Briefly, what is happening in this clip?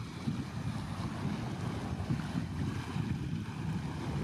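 Wind buffeting the microphone over choppy sea water, with a steady rushing noise that is heaviest in the low end.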